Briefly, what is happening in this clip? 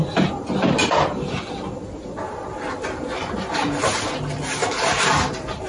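Stainless steel mixer-grinder jars being handled and set down on a table: scattered knocks and clicks.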